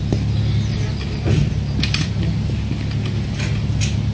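Steel hand tiller worked in garden soil: several short, sharp clicks and scrapes as its tines are stepped in and levered. A steady low hum runs underneath.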